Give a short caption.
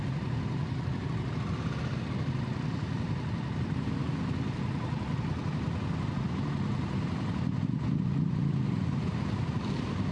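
Motorcycle engines running at low speed in a slow-moving line.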